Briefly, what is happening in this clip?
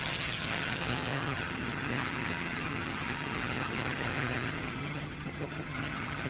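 Motocross bikes racing, several engines running hard at once, their pitch rising and dropping as the riders throttle on and off.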